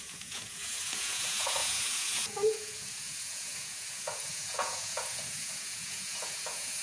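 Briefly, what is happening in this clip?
Chicken satay sizzling on a perforated grill pan over a portable gas stove, a steady frying hiss, with scattered clicks as the wooden skewers are turned over on the grate.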